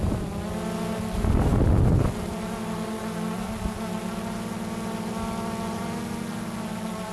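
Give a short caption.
Drone's propellers and motors buzzing with a steady whine.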